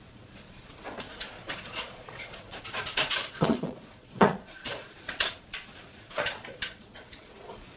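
Objects such as tins and crockery being handled and set down: a string of irregular clinks and knocks, the two loudest about three and a half and four and a half seconds in.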